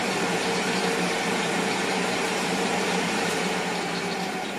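Philips Airfryer XL running with a steady fan whoosh and a low hum, chicken wings sizzling inside almost like deep frying. The sound drops a little near the end as the timer reaches zero.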